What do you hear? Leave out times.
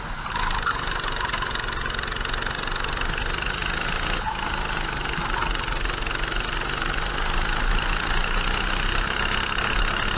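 Racing kart's engine heard onboard at full throttle, its note climbing steadily along a straight.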